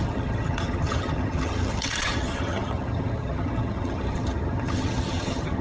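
Handling noise from a plastic flat mop plate and its microfibre pad being fitted together. A light click just under half a second in, then a short rattle of sharp plastic clicks about one and a half seconds in, then a faint hiss of cloth rubbing on plastic.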